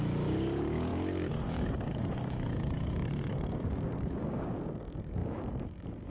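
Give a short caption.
Single-cylinder 350 cc dirt bike engine revving up and down again and again as it climbs a steep dirt hill.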